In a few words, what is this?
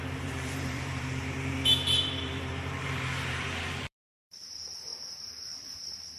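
insects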